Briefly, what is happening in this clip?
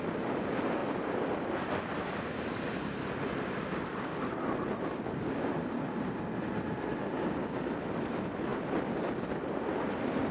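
Racing kart's engine running at speed through a lap, mixed with wind rushing over the onboard microphone. The sound is a steady, loud, noisy rush with small swells in level.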